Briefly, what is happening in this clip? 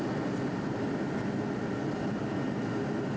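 Steady drone of an Airbus airliner's engines and slipstream heard inside the passenger cabin in flight.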